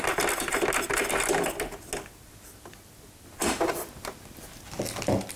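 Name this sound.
TV bracket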